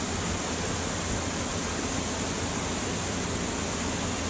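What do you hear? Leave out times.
Horizontal vacuum belt filter plant running.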